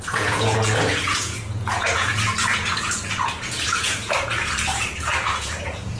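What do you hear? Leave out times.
Water splashing and sloshing in a plastic basin as hands scoop it up and pour it over a baby monkey being bathed, in uneven bursts of splashes.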